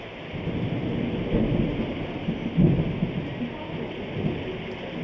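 Heavy monsoon rain pouring on a street, with a roll of thunder that rumbles in about half a second in and is loudest a little past the middle.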